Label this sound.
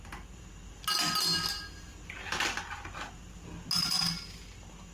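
ice cubes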